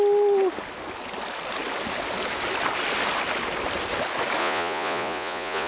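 Steady rushing noise of sea water and wind around a small boat at sea. It opens with a short, steady, held tone lasting about half a second.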